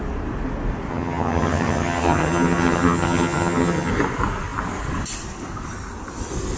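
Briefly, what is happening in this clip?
Street traffic at a city intersection.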